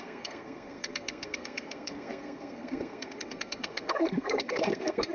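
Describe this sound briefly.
Kitchen knife slicing mini sausages, its blade clicking sharply against the cutting surface many times.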